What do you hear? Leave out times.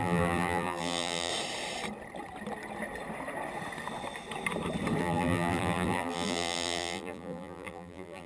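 Scuba diver breathing through a regulator underwater.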